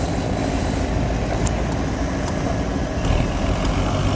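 Farm tractor engines running at low idle on the pull track, a steady low rumble with no revving.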